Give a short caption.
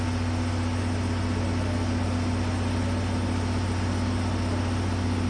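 A JNR Class DE10 diesel-hydraulic locomotive's V12 diesel engine idling with a steady low hum.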